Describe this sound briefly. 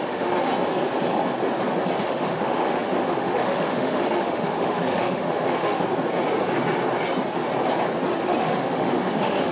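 Yoro Railway electric train running along the line, heard from inside the rear cab: a steady rumble of wheels on rail.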